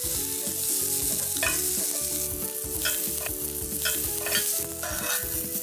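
Asparagus spears sizzling in a hot cast-iron grill pan while metal tongs turn and push them about. The tongs click against the pan every second or so over the steady sizzle.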